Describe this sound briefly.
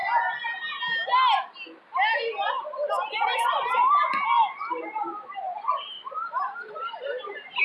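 Children's voices at play, calling out and chattering without a break.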